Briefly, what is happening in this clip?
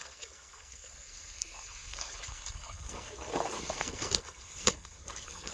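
Fishing gear and clothing being handled close to the microphone over a low steady rumble.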